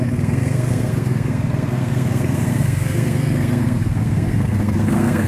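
Motorcycle engine running at a steady speed, heard from on the moving bike, under a continuous rush of wind and road noise.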